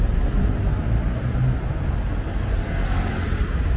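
City street traffic: cars passing with a steady low rumble, and a hiss that swells and fades about three seconds in as a vehicle goes by.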